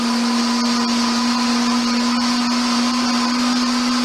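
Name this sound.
blender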